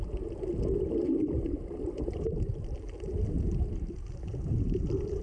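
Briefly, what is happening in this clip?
Muffled water noise heard from underwater through a GoPro's waterproof housing: a deep, uneven rumble that surges and dips.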